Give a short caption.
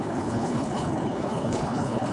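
Electric commuter train heard from inside the carriage as it pulls out of a station and accelerates.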